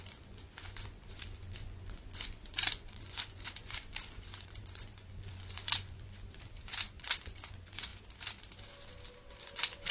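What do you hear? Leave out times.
Plastic 3x3 Rubik's cube being turned by hand: a quick, irregular run of clicks and clacks as its layers are twisted.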